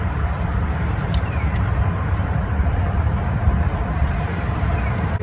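Steady low rumble of outdoor background noise, with a few faint high chirps.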